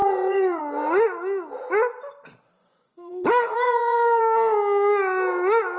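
Basset hound howling: one long howl that wavers and falls away about two seconds in, then after a short pause a second long, held howl that wobbles in pitch near the end.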